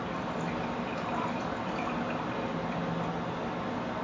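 Kombucha starter fluid pouring in a thin stream from a glass bowl into a gallon glass jar of tea: a faint, steady trickle.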